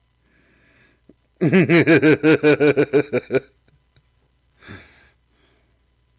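A man laughing loudly, a quick run of about a dozen "ha" pulses over two seconds, followed by a short breathy exhale near the end.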